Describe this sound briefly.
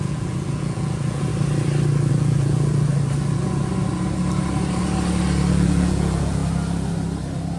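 A motor vehicle's engine going past.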